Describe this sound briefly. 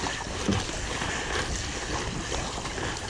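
Kayak paddling on a fast river: paddle blades splashing and knocking in irregular strokes over steady rushing water.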